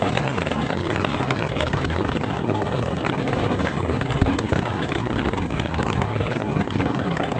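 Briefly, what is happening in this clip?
DTM 150 dirt bike engine running at a steady pace while the bike rides along a road, mixed with wind rumbling on the microphone.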